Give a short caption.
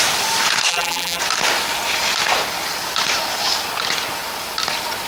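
Slalom skier running gates.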